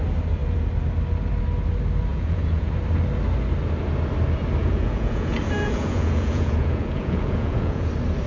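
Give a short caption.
Volvo EC210B LC excavator's diesel engine running steadily under load while the bucket digs rocky soil and the boom lifts, with several sharp knocks from the bucket on rock and rubble.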